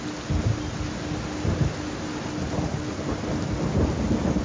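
Steady rain with low thunder rumbling in, swelling about half a second in and again near the end. A faint low tone pulses about four times a second underneath.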